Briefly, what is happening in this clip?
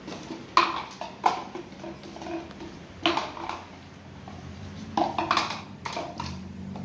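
A small clear plastic cup being knocked and pushed across a tiled floor by a puppy.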